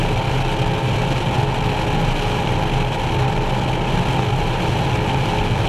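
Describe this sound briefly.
Skater 368 Supercat offshore racing catamaran's engines running hard at racing speed, heard from inside the closed cockpit along with hull and water noise.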